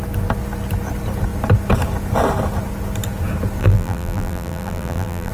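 A few scattered clicks of a computer mouse and keyboard, about four sharp ones in the space of a few seconds, over a steady low hum.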